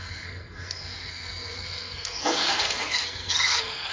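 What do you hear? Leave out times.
Electric WLtoys RC truck driving on a concrete floor.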